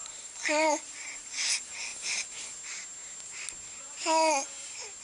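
Baby cooing and babbling: three short, wavering coos with soft breathy sounds between them.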